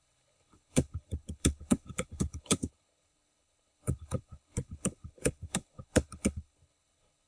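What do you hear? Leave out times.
Typing on a computer keyboard: quick runs of keystrokes in five or six bursts.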